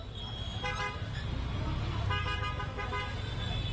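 Vehicle horns honking in busy street traffic: a short honk about a second in and longer horn blasts from about two to three seconds, over a steady rumble of engines.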